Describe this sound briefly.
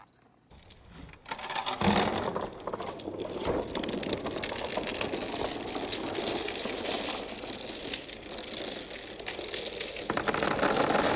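Glass marbles clicking one at a time as they are dropped into a bamboo tube.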